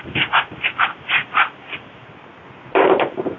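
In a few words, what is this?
whiteboard eraser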